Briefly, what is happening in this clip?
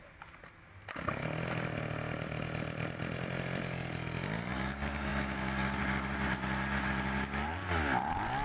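Tanaka 30cc two-stroke brush-cutter engine started.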